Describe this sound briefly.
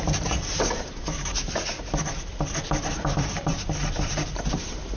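Writing by hand on a sheet of paper: faint, irregular scratching strokes as words are copied out one after another.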